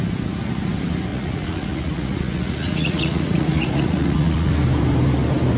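Outdoor background noise: a steady low rumble, with a brief high chirping about three seconds in.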